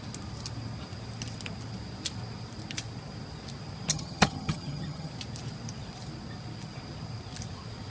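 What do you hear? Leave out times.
Hands patting and smoothing wet mud, with irregular wet slaps and squelches.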